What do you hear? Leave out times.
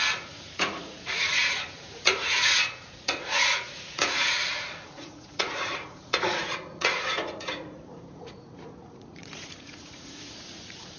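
Flat metal scraper pushed in repeated rasping strokes across a warm, water-sprayed Blackstone griddle top, scraping off cooked-on food residue.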